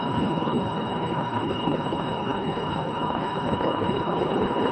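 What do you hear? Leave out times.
Electric motor and propeller of an Easy Star 2 RC plane, recorded on board, running with a steady whine over rushing air.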